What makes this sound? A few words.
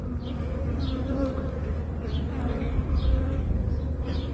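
honeybees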